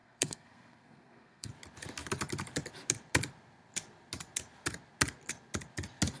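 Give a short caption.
Computer keyboard keys typed in two runs of quick clicks.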